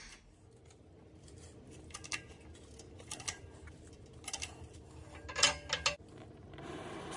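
Scattered light metallic clinks and taps of steel parts and tools at a hydraulic press holding a rusted driveshaft yoke, over a faint low hum, with a quick run of clinks about six seconds in. Near the end a hiss builds.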